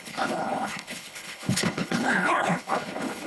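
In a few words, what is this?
dog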